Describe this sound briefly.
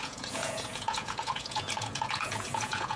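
A metal spoon stirring liquid in a small plastic cup, with irregular light clicks and scrapes as it knocks against the cup's sides, mixing a broth-and-seasoning injection marinade.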